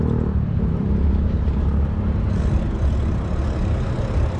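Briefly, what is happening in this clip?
Wind noise on the microphone of a moving bicycle, with road traffic running nearby.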